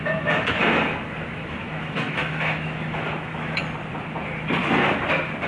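Tableware handled on a metal serving tray: a small ceramic bowl and spoon set down with a few sharp clinks and knocks, the loudest about half a second in, over a steady low hum.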